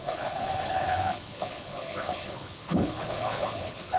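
Nursing puppies making a steady thin whine that breaks off briefly about one and a half seconds in, with one loud thump about three seconds in.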